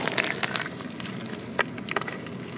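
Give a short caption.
Hands crumbling and squeezing lumps of dry white dirt in a basin of water: a dense run of fine crackling as the dry lumps break up and soak, turning to wet squishing as they become paste.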